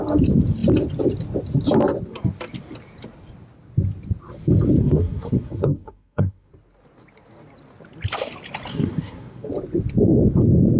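Splashing water and irregular knocks and rustles of a bass being landed at the side of a boat and a landing net being handled, its mesh caught on the hooks; it goes quiet for a moment after about six seconds, and a louder burst of noise comes in near the end.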